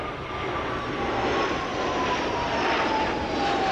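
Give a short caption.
Two Blue Angels F/A-18 Hornet jets flying past in close formation: the jet roar grows louder through the pass while a thin engine whine falls steadily in pitch as they go by.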